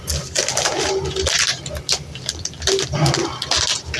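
Clear plastic comic-book bag rustling and crinkling in the hands as it is opened, with scattered small clicks and scrapes.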